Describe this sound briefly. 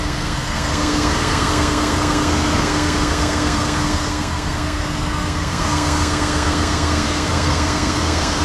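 Volvo semi truck's diesel engine running at low speed as the truck creeps forward, heard inside the cab: a steady low drone with a constant hum over it.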